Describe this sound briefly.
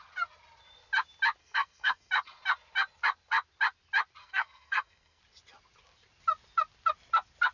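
Turkey yelping.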